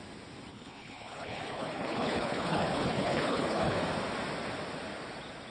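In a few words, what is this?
ocean surf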